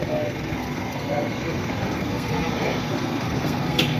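Street ambience: a motor vehicle's engine running close by, getting a little louder toward the end, with indistinct voices in the background.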